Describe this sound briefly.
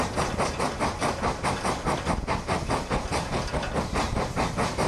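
Frisco 1630, a 2-10-0 Decapod steam locomotive, working hard under a heavy freight train, its exhaust chuffing in a fast, even beat, heard from atop the tender just behind the cab.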